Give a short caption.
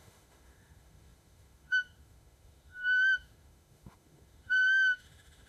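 Three clear whistled notes at one high pitch: a short one.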